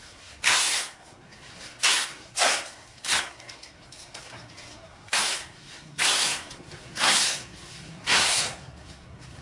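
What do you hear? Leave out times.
Clear packing tape being pulled off the roll in short rips, about a dozen at an uneven pace, while the seams of foam flooring underlay are taped down.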